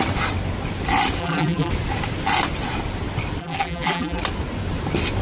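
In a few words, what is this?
handling noise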